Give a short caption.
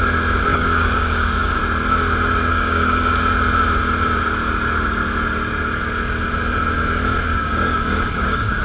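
Four-wheeler (ATV) engine running as it rides a dirt trail.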